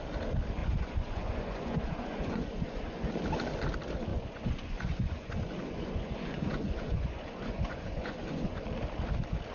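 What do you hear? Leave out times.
Mountain bike rolling over rough ground.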